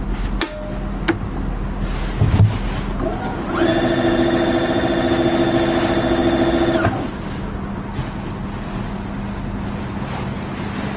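Sewing machine motor winding a bobbin: a few handling clicks, then the motor spins up about three and a half seconds in, runs at a steady whine for about three seconds and stops abruptly.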